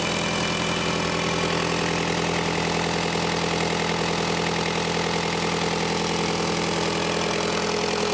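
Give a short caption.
Kubota V2003-TE four-cylinder turbocharged diesel engine idling steadily.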